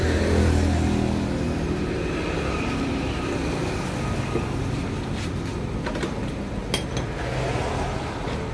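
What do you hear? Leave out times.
Road traffic going by in a steady stream.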